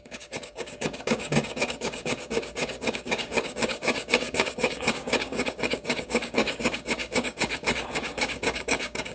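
Rapid back-and-forth scraping on a paper scratch-off card, the gold scratch-off coating being rubbed away in a fast, even run of strokes, several a second. It stops shortly before the end.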